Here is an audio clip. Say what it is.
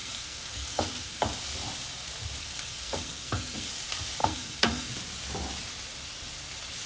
Sound effects > Human sounds and actions
FOODCook fry pan frying MPA FCS2
frying ingredients in a pan
frying, oil, pan